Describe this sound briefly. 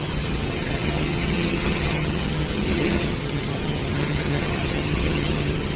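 Steady road noise heard from inside a car under tow, with the running engine of the kulong-kulong motorcycle rig pulling it. A few brief louder rushes of noise come now and then.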